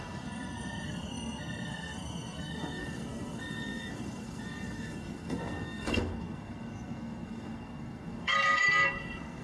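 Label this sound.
tram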